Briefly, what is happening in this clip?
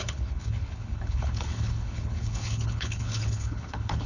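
Light metallic clinks and rag rustling from an engine oil dipstick being wiped and a fluid reservoir cap being handled, with scattered sharp clicks over a steady low hum.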